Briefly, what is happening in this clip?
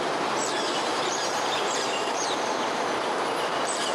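Smooth-coated otters chirping.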